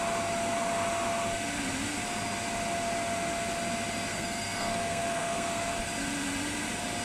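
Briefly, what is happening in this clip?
A 1000-watt STARQ wet and dry vacuum cleaner running steadily, sucking the freshly sprayed fabric roof lining of a car through a clear upholstery nozzle. It makes a loud, even rush with a steady whine whose tone breaks and shifts now and then as the nozzle moves.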